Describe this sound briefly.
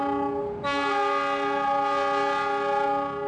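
CC 206 diesel-electric locomotive moving slowly with its train, engine and wheel noise a steady rumble.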